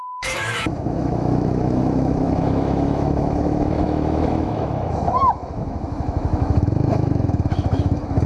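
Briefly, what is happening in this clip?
Diesel commuter locomotive's air horn sounding two long blasts.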